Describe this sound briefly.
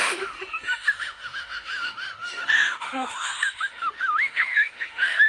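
Several people laughing, snickering and chuckling without a break, with a few sudden louder bursts of laughter.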